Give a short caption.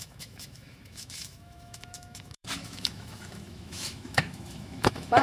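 A knife cutting a fresh nopal cactus pad into small cubes, held in the hand over a bowl: a run of small, irregular, crisp clicks.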